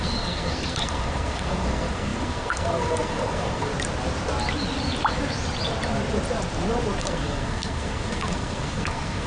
Osaka, Shitennoji Temple, Gokuraku-jodo Garden - droplets from a bamboo pipe
droplets hitting surface of water on a big plate, voices of children and teachers from a nearby building.
近畿 (Kinki Region), 日本 (Japan), March 2013